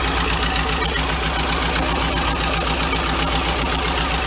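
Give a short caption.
Air-cooled Porsche 2.0-litre flat-four with twin Weber 44 IDF carburettors, idling steadily with an even, rapid beat.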